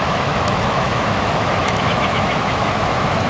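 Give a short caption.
Fast mountain river rushing over rocks: a steady, even rushing noise of white water.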